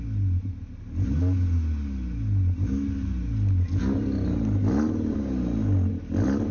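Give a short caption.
Skoda Octavia 1.8 TSI turbocharged four-cylinder revved repeatedly through a tuned exhaust.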